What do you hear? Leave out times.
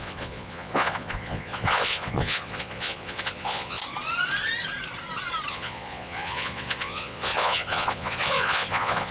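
Metal drawer runner rail being handled and screwed onto the side of a flat-pack drawer with a hand screwdriver: scattered clicks, taps and small metallic rattles.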